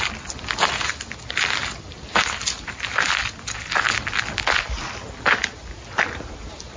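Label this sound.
footsteps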